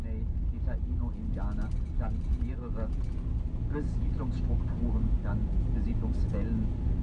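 Steady low rumble of a moving coach bus, heard from inside the cabin through a phone's microphone, with a voice speaking in short snatches over it.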